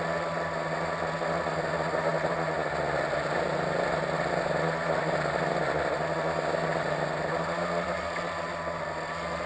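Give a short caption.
Blade 350QX quadcopter's electric motors and propellers buzzing steadily in flight.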